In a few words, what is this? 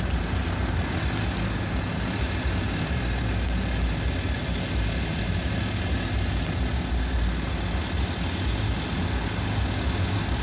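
idling vehicle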